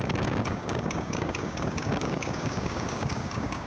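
Harness racing trotters' hooves clattering on tarmac in quick irregular strikes, over the steady rumble and wind noise of the vehicle driving alongside.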